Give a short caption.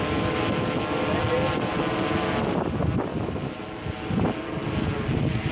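Porter OctaQuadPlane model aircraft flying overhead, its propeller droning steadily with the pitch drifting slightly up and down. Gusts of wind on the microphone come and go over it.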